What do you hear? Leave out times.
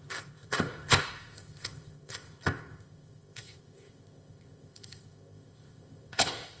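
Knife chopping cucumber on a wooden cutting board.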